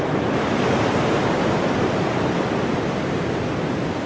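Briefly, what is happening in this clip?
Steady wind blowing over the microphone.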